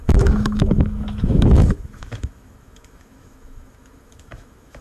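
Loud rustling and knocking as the recording device is handled right against its microphone, lasting about a second and a half, then a steady faint hiss with a few small clicks.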